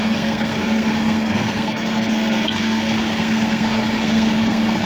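Sealey MightyMig 140XT MIG welder's cooling fan running steadily with a constant hum, with one faint click about halfway through.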